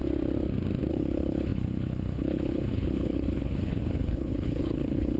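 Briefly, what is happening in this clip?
Yamaha TTR-125 dirt bike's single-cylinder four-stroke engine running under the rider, its revs rising and falling again and again as the throttle is worked along a rough trail.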